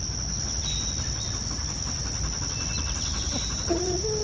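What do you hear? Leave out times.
Backyard chickens clucking softly.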